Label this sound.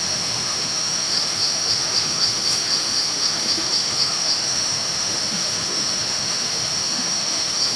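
stream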